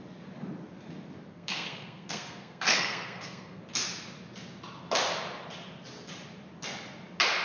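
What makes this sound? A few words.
impacts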